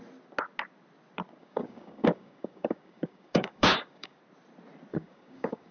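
A dozen or so irregular sharp clicks and knocks close to the microphone, with louder thumps right at the start and about four seconds in.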